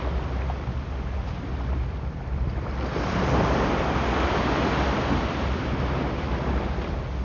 Gangzui, Linyuan Dist., Kaohsiung City - the waves
Sound of the waves, Beach
Zoom H2n MS+XY
Kaohsiung City, Linyuan District, 港嘴堤防201號, 22 November 2016, 11:47